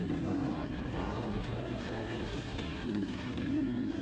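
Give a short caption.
Enduro motorcycle engine running hard, its revs rising and falling repeatedly as the throttle opens and shuts.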